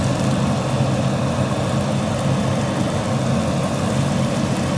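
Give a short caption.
Steady low mechanical hum with several fixed pitches and a light hiss, unchanging throughout, heard over a pot of ramyeon broth simmering on the stove.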